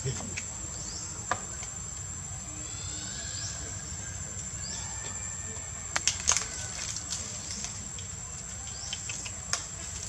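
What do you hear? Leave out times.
Insects droning steadily at one high pitch.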